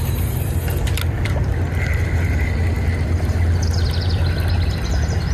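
Steady low rumble of outdoor riverside background noise, with a few light clicks about a second in.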